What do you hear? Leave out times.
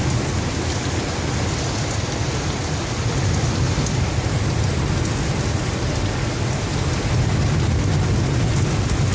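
Heavy rain pouring onto a paved street and pavement, a steady dense hiss throughout.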